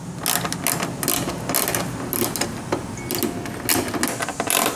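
Small hand ratchet with a Torx socket clicking in short repeated bursts, about two a second, as it is swung back and forth to back out bolts.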